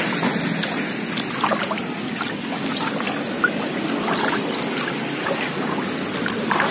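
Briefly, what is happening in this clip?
Shallow water sloshing and trickling, with many small scattered splashes.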